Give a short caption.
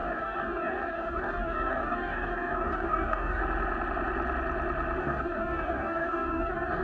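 Cruiser motorcycle engines idling steadily.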